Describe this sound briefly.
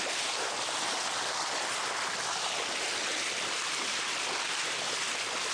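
Wind buffeting the microphone over the rush and splash of water past the hull of a small boat under way at sea, a loud, unsteady hiss throughout.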